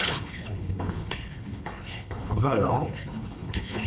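Stainless-steel chopsticks clinking and scraping against dishes as food is stirred and picked up, with a few sharp clicks. About two-thirds of the way through comes a brief voice-like sound, the loudest moment.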